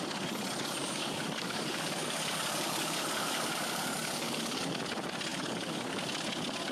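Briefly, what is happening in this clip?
Heritage diesel locomotive hauling a train, heard from a carriage window, its engine working hard and growing louder as the train picks up speed.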